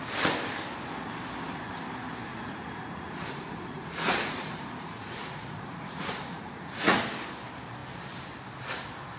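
Fabric of a MuffySack inflatable air couch swooshing as it is swung open through the air to scoop air in: three quick whooshes, about half a second, four seconds and seven seconds in, the last the loudest, over a steady low background hum.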